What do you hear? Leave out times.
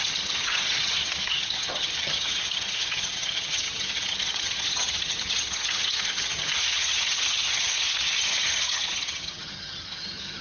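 Rava- and rice-flour-coated fish shallow-frying in oil in a pan, with a steady crackling sizzle and now and then the scrape of a spatula.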